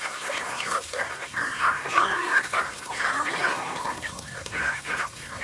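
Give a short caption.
A large flock of free-range chickens clucking and chirping all at once, many birds overlapping.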